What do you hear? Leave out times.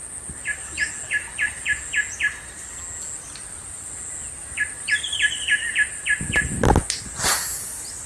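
A bird singing over and over: a short falling note.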